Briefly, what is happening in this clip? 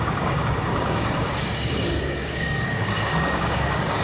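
Automatic powder tray filling and sealing machine (SP-3503B) running, its plastic slat conveyor carrying sealed foil trays with a steady low rumble and a faint high whine.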